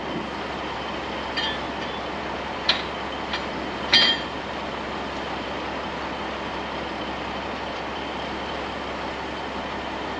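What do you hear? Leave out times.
Diesel truck engine idling steadily, with a series of sharp metallic clanks and knocks around the trailer.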